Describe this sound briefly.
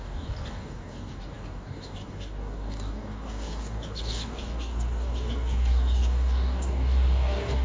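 Small birds, American goldfinches, chirping in short high calls scattered throughout.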